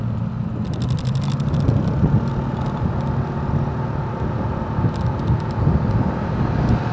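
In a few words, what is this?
motorcycle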